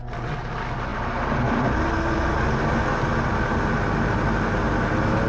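High-powered countertop blender running, puréeing boiled vegetables and almond milk into a thick sauce. It ramps up over about two seconds, runs steadily, and stops abruptly at the very end.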